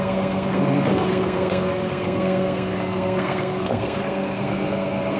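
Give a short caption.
Paper plate making machine running.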